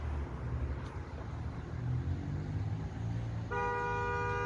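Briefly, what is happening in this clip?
Traffic rumbling on the street.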